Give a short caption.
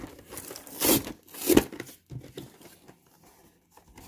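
Cardboard packaging of a trading-card collection box being torn open and its clear plastic blister tray handled.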